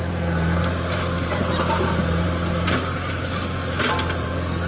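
Steady low drone of diesel earthmoving machinery, a backhoe loader and a tractor, running while digging and hauling soil. A brief sharp sound cuts in about four seconds in.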